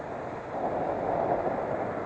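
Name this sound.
motorcycle ride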